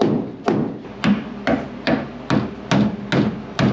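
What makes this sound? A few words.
hammer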